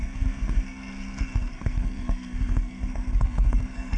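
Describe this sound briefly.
Motorcycle engine running at a steady, even speed while riding over a loose rocky gravel track, with frequent irregular knocks and rattles from stones and the jolting bike, and low wind rumble on the microphone.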